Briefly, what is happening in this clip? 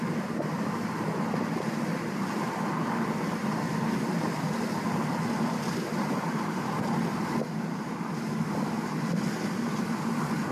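Car cabin noise while driving on a wet road: a steady mix of engine and tyre noise with a low hum, broken by a few light knocks.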